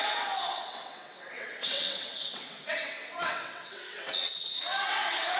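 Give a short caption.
Basketball game in a gymnasium: the ball bouncing on the hardwood court among shouting players and spectators' voices, all echoing in the large hall.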